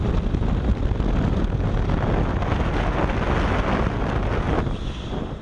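Loud wind rushing over the camera's microphone during a fast cable-controlled freefall, easing off about five and a half seconds in as the descent slows for the landing.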